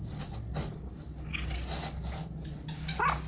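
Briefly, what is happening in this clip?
Calico mother cat purring with a steady low rumble while her two kittens nurse, with scattered soft clicks and rustling from her grooming and the kittens moving.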